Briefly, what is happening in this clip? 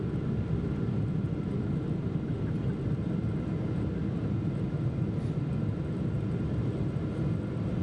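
Steady airliner cabin noise inside a Boeing 777-200ER: a low, even roar from its Rolls-Royce Trent 800 engines and the airflow, with faint steady whining tones above it.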